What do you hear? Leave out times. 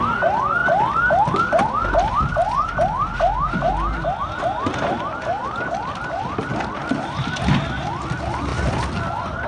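Emergency vehicle siren sounding a fast yelp.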